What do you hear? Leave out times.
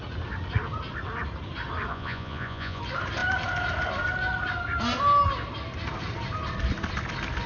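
Domestic ducks calling and quacking.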